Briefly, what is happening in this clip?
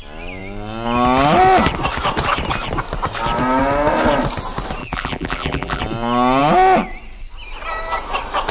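Cattle mooing: a series of long calls, several rising in pitch, with rapid clicking between them.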